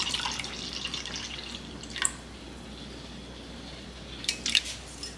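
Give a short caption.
Water at a kitchen sink.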